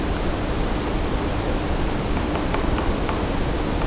Loka, river Drava - forest, covered with snow, buzzard